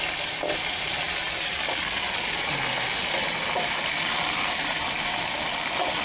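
Ribeye steak frying in hot oil in a skillet, a steady sizzle, with one sharp click of a utensil about half a second in and a few light ticks after.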